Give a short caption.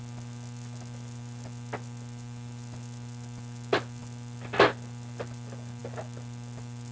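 Steady electrical hum, with scattered sharp clicks and taps of a screwdriver and fingers on the plastic underside of an Acer ES1-432 laptop as the service cover's screws are loosened and the cover is worked free.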